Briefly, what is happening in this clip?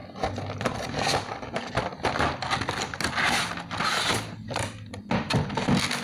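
Cardboard figure box being opened by hand and a clear plastic blister tray slid out: irregular clicks, taps and plastic crinkling.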